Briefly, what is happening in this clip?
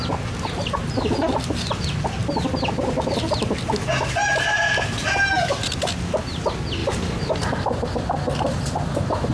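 Chickens clucking and calling in three bouts over a low steady background. Throughout, a kitchen knife makes quick short clicks and scrapes as it cuts and scrapes raw fish on a wooden block.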